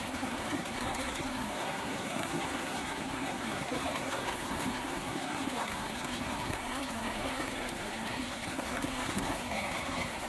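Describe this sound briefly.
River water flowing and trickling steadily, with faint ringing bell tones now and then.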